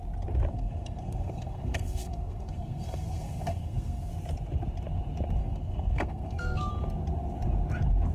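Car interior road noise: a steady low rumble of engine and tyres while driving, heard inside the cabin, with a few soft clicks and some short high beeps near the end.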